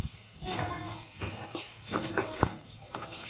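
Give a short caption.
Spoon stirring and scraping spices and crisp curry leaves around in hot oil in a kadhai, with scattered knocks and scrapes. A steady high-pitched tone runs underneath.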